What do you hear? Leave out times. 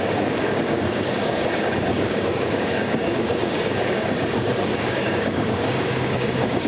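Loaded tank-car freight train rolling past, its steel wheels clicking over the rail joints in a steady clatter.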